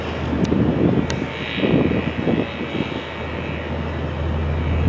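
Heavy diesel truck engine running with a low steady drone that grows louder near the end. Two faint clicks come in the first second and a half.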